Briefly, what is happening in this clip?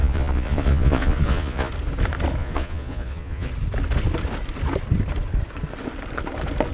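Commencal Meta Power electric mountain bike riding over a rough dirt trail: tyres on dirt and rock, with frequent short rattles and clacks from the bike, over a steady low rumble.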